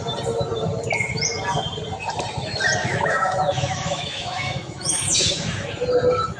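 Birds calling: high whistles that slide downward, repeated every second or two, over faint outdoor background noise.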